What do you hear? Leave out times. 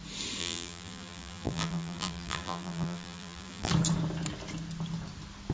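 Small screwdriver working the key out of the crankshaft keyway.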